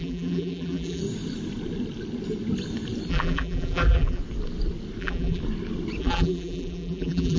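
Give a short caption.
Scuba diver breathing through a regulator underwater: hissing inhalations alternate with bubbling exhalations from the exhaust valve in a slow, repeating cycle. A few sharp knocks are heard.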